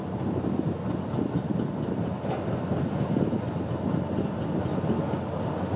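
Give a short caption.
High-reach demolition excavator working on a steel structure: a steady rumble of engine and hydraulics, with metallic clatter and squeal.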